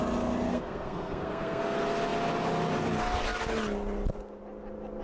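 Off-road vehicle's engine running, heard from inside the cab. After a cut, a vehicle rushes past on pavement with a rising noise, its engine note falling as it goes by. A sharp knock follows, then a quieter steady engine tone.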